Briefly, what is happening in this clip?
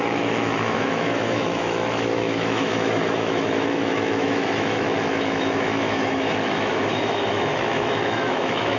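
Several small junior sprint car engines running together as the cars lap a dirt oval, a steady overlapping engine sound with no breaks or sharp revving.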